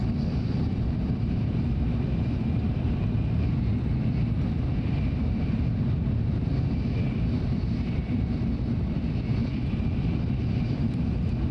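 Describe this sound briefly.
Tokaido Shinkansen train running at speed, heard from inside the passenger car: a steady low rumble with a faint high whine that drifts slightly in pitch.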